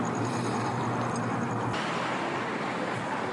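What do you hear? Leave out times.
Outdoor street ambience: a steady wash of wind and traffic noise that changes abruptly at several cuts.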